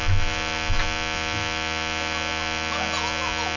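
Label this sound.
mains hum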